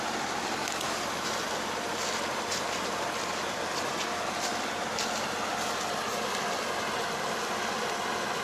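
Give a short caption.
Tractor engine running at a distance as it pulls a drive harrow through a flooded rice paddy, puddling the field; its pitch wavers up and down.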